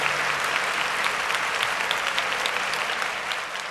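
Applause: many people clapping together, steady, then fading out near the end.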